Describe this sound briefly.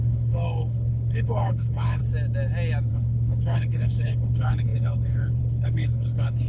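Steady low drone of a pickup truck's engine and road noise inside the cabin while driving, under a man talking.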